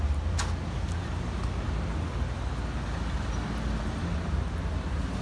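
City street traffic: cars driving through an intersection, a steady low rumble of engines and tyres. Two short sharp clicks come about half a second and half a second in.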